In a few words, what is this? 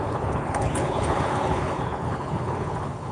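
model airplane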